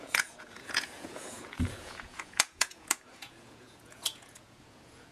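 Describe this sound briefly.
Eggs being cracked by hand: shells tapped and broken over a bowl and the empty halves set down on a tiled counter, a series of sharp cracks and clicks.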